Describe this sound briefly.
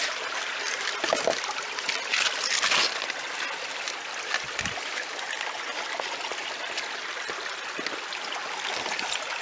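Small shallow creek trickling over rocks, a steady watery rush.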